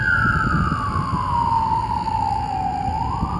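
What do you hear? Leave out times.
Siren of a 2013 GMC 2500HD fire battalion chief's pickup wailing as it responds to a call, with a slow rise and fall in pitch.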